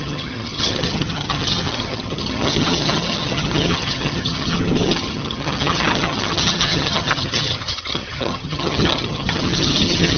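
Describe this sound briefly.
Mountain bike descending a dirt trail at speed: wind buffets the microphone in gusting swells, while the tyres roll over dirt and the bike rattles over bumps in quick ticks.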